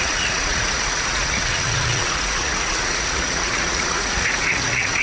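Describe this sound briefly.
Forest ambience: a steady wash of noise with scattered high chirps from birds.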